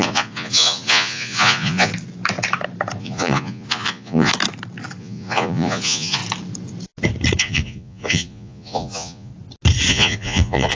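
Irregular clicks, knocks and rattles of a webcam being handled and repositioned, with a louder burst of bumping and rubbing near the end as it is moved.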